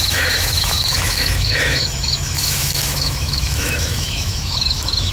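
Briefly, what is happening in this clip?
Insect chirping in fast, even pulses that come in runs with short breaks. Under it is a low steady rumble and a few soft rustles.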